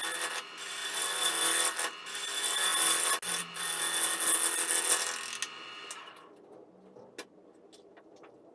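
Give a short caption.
Bowl gouge cutting a spinning bark-edged log blank of Itín wood on a wood lathe.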